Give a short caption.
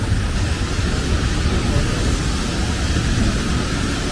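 Steady city street ambience: a continuous low traffic rumble with hiss, no single event standing out.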